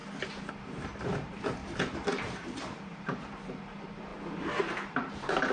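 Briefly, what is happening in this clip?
A plastic device enclosure being handled and fitted together on a wooden tabletop: scattered clicks, knocks and light scrapes.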